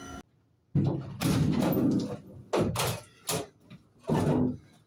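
A run of loud bangs and scrapes from the back of a van loaded with scrap metal: one longer scrape, then several short knocks.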